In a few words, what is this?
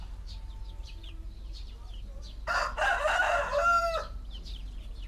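rooster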